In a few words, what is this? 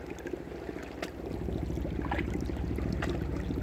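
water lapping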